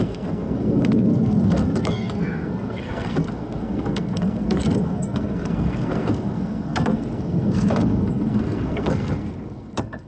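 Small rowing boat being rowed: a steady rushing of water and air that swells and eases with the strokes. Several sharp knocks of the oars in the rowlocks are scattered through it.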